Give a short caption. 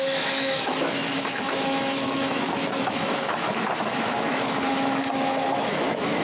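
Volvo 210 tracked excavator travelling close by.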